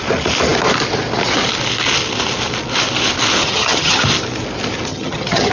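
Wig packaging being handled as a wig is unpacked: irregular paper and plastic crinkling with a few sharp crackles.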